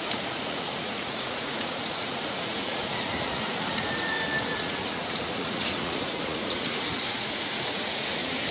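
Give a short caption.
Steady rushing noise of a storm.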